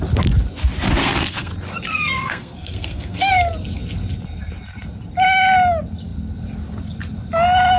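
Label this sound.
cat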